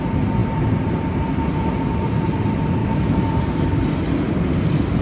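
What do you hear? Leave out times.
Tokyo Metro 05 series electric train passing on an elevated track, its wheels rumbling and clattering over the rails.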